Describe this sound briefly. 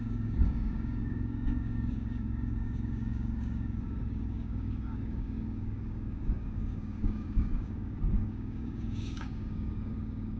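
Motorcycle engine running at low speed in town traffic, with rumble on the microphone. The engine note rises and falls gently with the throttle, and a few short knocks come through.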